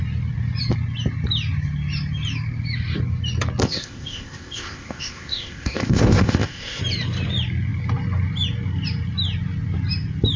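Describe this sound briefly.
Birds chirping over and over, with a steady low hum underneath and a few sharp clicks as wires are handled.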